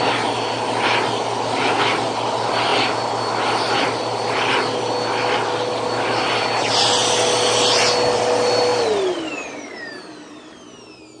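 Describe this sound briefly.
Upright bagless vacuum cleaner running with coins rattling into its plastic dust bin.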